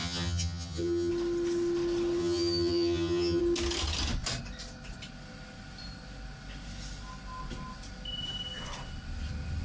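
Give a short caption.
Alstom Citadis 302 tram at a stop.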